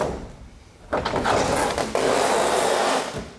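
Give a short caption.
Utility knife slicing through the old fabric covering of a Piper PA-16 Clipper wing, making scratchy cutting strokes.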